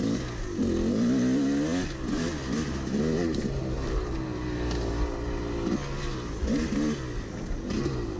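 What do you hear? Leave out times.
Yamaha YZ250 two-stroke dirt bike engine under hard riding.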